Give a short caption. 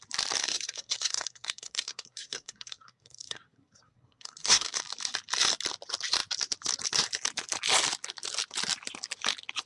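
A foil trading-card pack being torn open and its wrapper crinkled in the hands.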